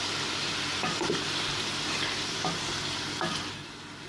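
Chicken pieces frying in hot ghee in a metal karahi, a steady sizzle, with a ladle stirring and clinking against the pot a few times. The sizzle drops sharply about three and a half seconds in.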